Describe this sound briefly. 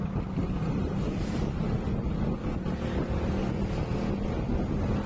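Motorbike engine running steadily while riding along a road, with wind buffeting the microphone.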